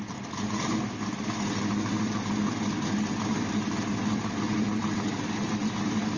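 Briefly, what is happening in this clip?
1970 Chevrolet Chevelle SS big-block V8 running at idle through its exhaust.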